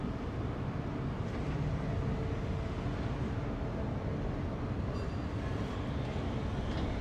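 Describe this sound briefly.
Alstom Citadis low-floor tram waiting at a stop with a steady hum over street noise.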